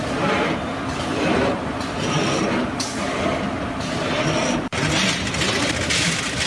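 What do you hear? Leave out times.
Automatic essential-oil filling machine running, with a dense rattle of many small clicks as small glass bottles knock together on the feed screw.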